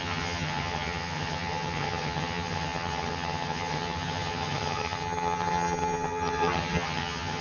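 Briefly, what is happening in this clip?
RC boat's 3.1 kW brushless motor whining at speed.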